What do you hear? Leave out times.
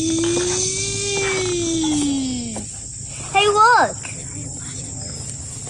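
Crickets chirping as a steady high trill throughout.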